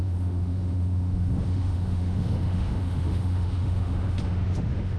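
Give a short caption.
Fishing boat's engine running at a steady, unchanging pitch, a constant low drone, with a faint knock or two on top.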